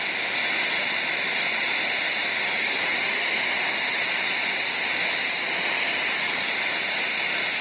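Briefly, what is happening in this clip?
Handheld gas blowtorch burning with a loud, steady hiss as its flame burns integrated circuit packages, whose plastic casings catch fire, to get at the gold inside.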